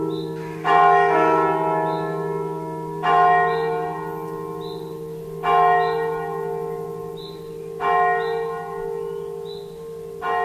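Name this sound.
church bell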